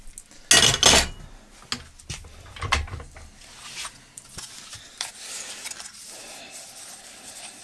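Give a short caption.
Clanking and rubbing of a steel C-clamp and bench vise as the clamp is undone and the plywood form blocks are lifted out.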